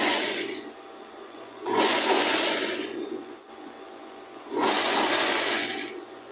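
Industrial sewing machine stitching fabric strips onto a denim base in three short runs, each a little over a second long, with pauses between.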